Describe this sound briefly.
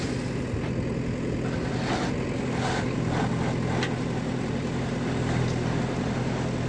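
JCB 3DX backhoe loader's diesel engine running steadily under load as the backhoe bucket digs into a heap of crushed limestone, with stones scraping and clattering against the bucket.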